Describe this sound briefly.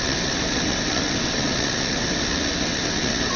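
Aquarium pump running: a steady hum and hiss that does not change.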